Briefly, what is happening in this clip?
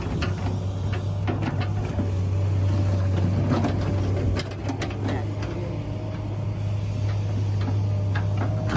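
A steady low engine hum with scattered clicks and knocks over it.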